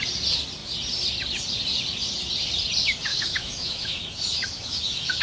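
A brood of young chicks peeping: many short, high, falling calls that overlap into a steady chorus.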